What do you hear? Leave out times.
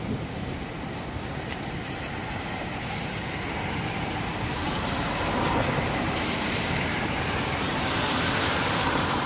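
Steady rain in a thunderstorm.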